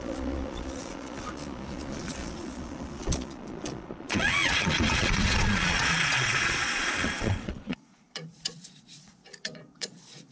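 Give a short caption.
Case 188 diesel engine cranked over by its starter motor.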